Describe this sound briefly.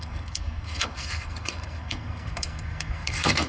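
Plastic blister packaging of a small screwdriver kit crackling and clicking as it is pried and torn open by hand. Irregular sharp clicks.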